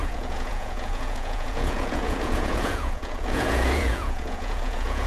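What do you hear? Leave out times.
1998 BMW K1100LT's inline four-cylinder engine running cold.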